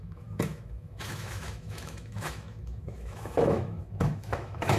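Small camera accessories and their plastic packaging being handled: a spell of plastic crinkling and several sharp clicks and knocks, the loudest about three and a half seconds in.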